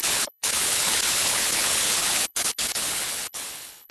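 Static hiss: an even rush of white noise, cut by a few brief gaps of silence and fading out near the end, in the manner of a TV-static transition effect.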